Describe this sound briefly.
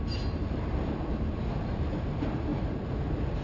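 Freight train of autorack cars rolling past, a steady rumble of steel wheels on rail.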